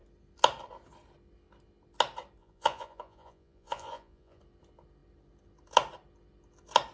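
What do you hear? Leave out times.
Small kitchen knife slicing garlic cloves on a wooden cutting board.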